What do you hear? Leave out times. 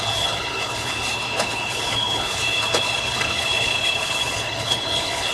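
Kaleido M10 Sniper Pro electric coffee roaster running its cooling fan with a steady, several-toned whine and a low hum, with light scattered clicks. It is cooling a freshly dropped sample roast.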